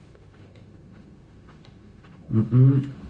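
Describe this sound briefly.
A person chewing a mouthful of couscous salad quietly, with a few faint clicks.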